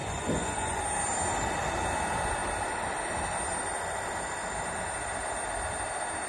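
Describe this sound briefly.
20-inch 1500 W direct-drive brushless front hub motor spinning a spoked wheel at high speed with no load: a steady high whine over a rushing air noise.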